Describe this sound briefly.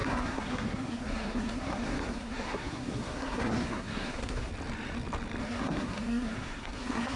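Polygon mountain bike ridden over dirt singletrack: tyres rolling and crunching over the trail with frequent chain and frame rattles and clicks.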